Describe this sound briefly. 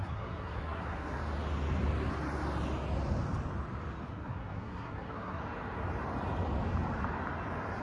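Road traffic: cars driving past over the level crossing, their tyre and engine noise swelling and fading as each one goes by.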